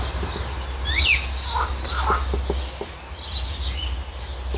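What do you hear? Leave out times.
Scattered faint bird chirps.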